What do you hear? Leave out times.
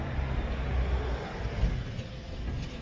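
Street traffic: a steady low rumble.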